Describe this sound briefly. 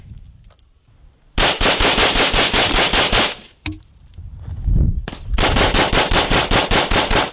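Kriss Vector CRB pistol-caliber carbine firing rapid strings of shots.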